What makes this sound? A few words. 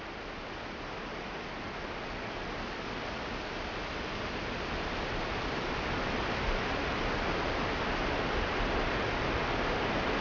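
noise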